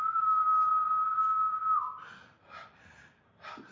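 A single steady, high whistle held for about two seconds, dipping slightly in pitch as it ends, then a few faint short noises.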